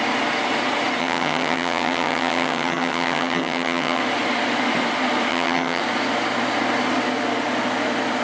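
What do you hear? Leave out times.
Steady electrical hum of JR Kyushu electric trains standing at the platform.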